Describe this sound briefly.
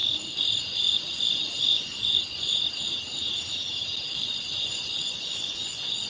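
Night insect chorus: crickets trilling steadily.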